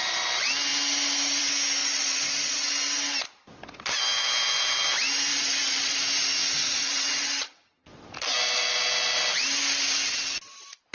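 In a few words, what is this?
electric drill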